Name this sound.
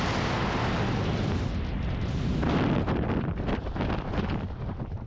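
wind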